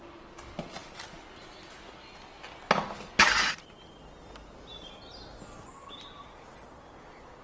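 A foil-covered metal baking pan set down and slid across the brick floor of a wood-fired oven: a sharp clatter a little over two and a half seconds in, then a longer scrape half a second later.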